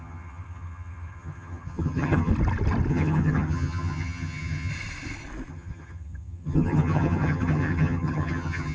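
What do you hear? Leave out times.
Scuba diver breathing through a regulator.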